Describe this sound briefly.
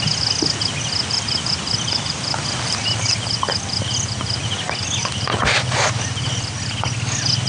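Insects chirping in rapid pulsed trills that come and go, with scattered sharp clicks and knocks.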